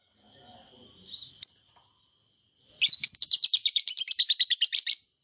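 Fischer's lovebird giving a single sharp chirp, then about a second later a fast rattling chatter of roughly ten sharp notes a second for about two seconds that stops abruptly: the 'ngekek' chatter kept lovebirds are prized for.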